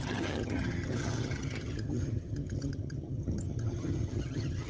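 Gusty wind rumbling on the microphone, with one short sharp knock about half a second in.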